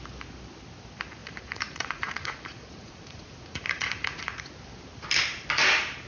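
Small plastic twin-compartment case being handled and its screw-on lids twisted off: a run of light plastic clicks and ticks, then two louder scratchy rasps near the end.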